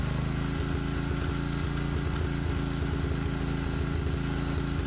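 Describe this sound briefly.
Makita G3500R generator's four-stroke engine running loud and uneven.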